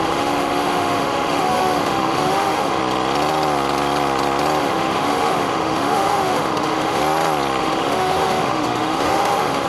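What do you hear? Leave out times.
Losi MTXL's two-stroke gas engine idling during its break-in heat cycles.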